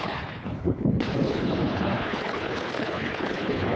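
Field sound of a live-fire military exercise: a dense, continuous roar of gunfire and battlefield noise with crackling shots and a sharp bang about a second in.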